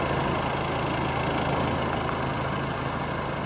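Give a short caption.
Volkswagen Golf TDI turbo-diesel engine idling steadily.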